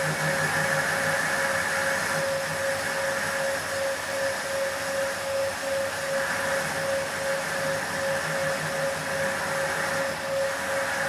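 Centre lathe running under a facing cut, its single-point tool scraping across the end face of a round metal bar. A steady motor and gearbox hum with a steady whine that pulses slightly, and the hiss of the cut.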